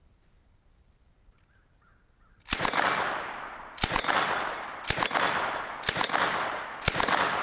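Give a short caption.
9mm Uzi submachine gun firing on full auto in about fourteen short bursts, each trailing off in an echo.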